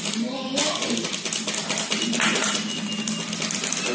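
Plastic sachet crinkling and crackling in the hands as it is handled, with indistinct voices in the background.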